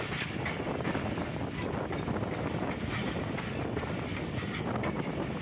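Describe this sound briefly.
Passenger train running along the track, heard from an open coach doorway: a steady rumble of wheels on rails with a constant fine clatter.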